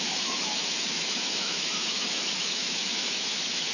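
Small forest waterfall rushing steadily as water cascades over rocks.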